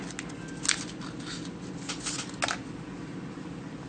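A screen-cleaning wet-wipe packet being torn open and handled: a few short, crisp crinkles and rips, over a steady low hum.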